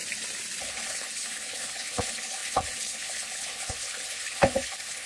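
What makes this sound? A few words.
frying food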